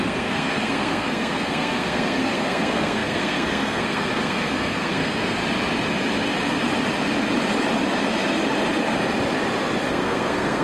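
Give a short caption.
A works train of hopper wagons hauled by a locomotive approaches and runs through the station.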